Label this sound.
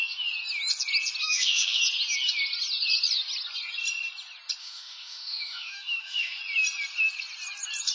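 birds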